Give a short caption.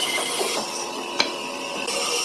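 Band saw running and cutting through a thick wooden block along a curved line, a steady whining saw noise.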